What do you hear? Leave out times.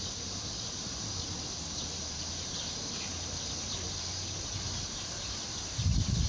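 Steady high-pitched chorus of summer insects in the trees.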